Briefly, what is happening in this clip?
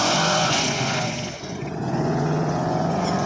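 A car engine running loud at high revs.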